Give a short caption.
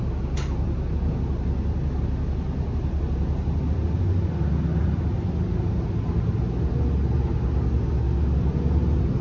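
Cabin ride noise of a Gillig Low Floor transit bus under way: a steady low drone of engine, drivetrain and road rumble.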